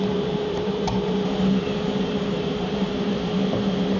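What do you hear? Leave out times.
A compact router winding down after being switched off.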